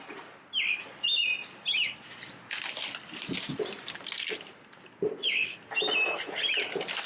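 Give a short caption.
Hands scooping potting soil out of a plastic bag and into plastic nursery pots: a run of short rustling, crinkling scrapes.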